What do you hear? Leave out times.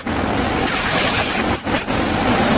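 Arc welding on a stainless steel propeller.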